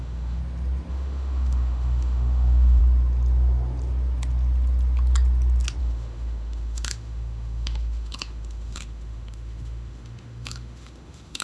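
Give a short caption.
A schnauzer chewing and crunching a chew treat.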